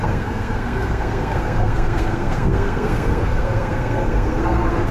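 Chichibu Railway 7500-series electric train running slowly as heard from the cab, a steady low rumble with a motor whine rising in pitch as it picks up speed.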